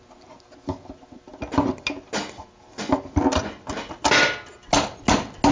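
Metal auxiliary gas tank knocking and scraping against the motorcycle frame as it is worked into place on its rubber support mounts. Irregular knocks, clicks and rattles that grow busier, with several sharp knocks in the second half.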